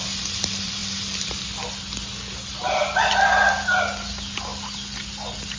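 A rooster crows once, about three seconds in, one call lasting about a second and a half, over a steady low hum.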